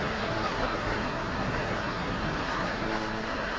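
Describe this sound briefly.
Distant Airbus A330-300 jet engines, Rolls-Royce Trent 700s, running steadily at low power as the airliner taxis on the runway before its takeoff run: an even hiss and rumble with a faint, steady high whine.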